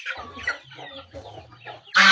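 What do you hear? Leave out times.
Chickens and geese feeding together: continual clucking and short calls from the flock, with four louder, brief calls standing out.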